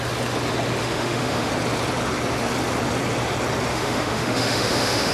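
Hot tub jets running: the jet pump's steady low hum under the rush of churning, bubbling water. A high steady whine joins near the end.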